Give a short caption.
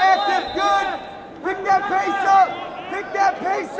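Shouted voices and crowd noise echoing in an indoor arena during a wrestling bout, with scattered short knocks.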